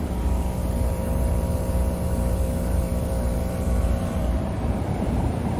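Packaged heat pump running, its outdoor fan and compressor making a steady rumble with a hum of several tones that fades away near the end. The unit is short of R-410A charge from a leak.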